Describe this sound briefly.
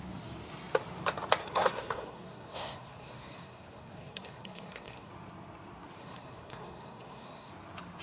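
Irregular light clicks, taps and knocks of small plastic and diecast parts being handled: miniature trash carts set down and tipped at the hopper of a 1/34-scale diecast rear-loader garbage truck, and the truck's tailgate worked by hand.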